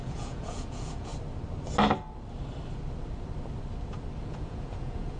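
Aerosol spray paint can giving a quick run of about five short hissing spurts, spraying paint into a cup. Then a single loud knock about two seconds in.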